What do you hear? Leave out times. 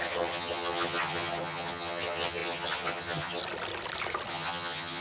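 Water fountain trickling and pouring steadily over its tiers into the basin, with occasional sharper splashes from a puppy pawing and nosing in the water.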